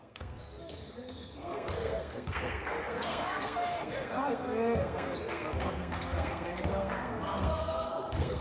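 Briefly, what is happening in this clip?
Basketball game in a large sports hall: voices of players and spectators calling out, with a ball bouncing on the hardwood court and scattered knocks.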